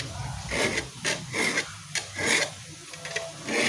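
Steel hand file drawn across the teeth of a wooden-handled hand saw in about five separate rasping strokes, sharpening the saw's teeth.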